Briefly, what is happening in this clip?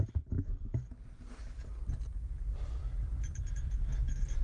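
Footsteps, scuffs and clinking gear of a hiker scrambling up a steep root-covered trail, heard close on a body-worn action camera, over a steady low rumble of wind and handling noise.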